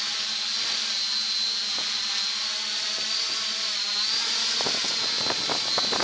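Multirotor's electric motors and propellers buzzing with a steady high whine, heard from the aircraft's own on-board camera microphone. A run of clicks and knocks comes in the last couple of seconds.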